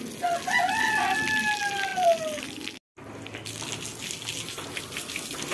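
A rooster crows once, a long call that rises and then falls away, about half a second in, over the steady spray of water from a hose. The sound cuts out for a moment about two and a half seconds in.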